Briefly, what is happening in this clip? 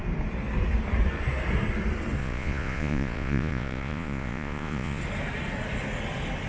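Street traffic: steady engine rumble and tyre noise.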